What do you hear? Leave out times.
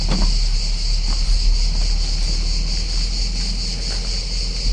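Steady, high-pitched chorus of insects.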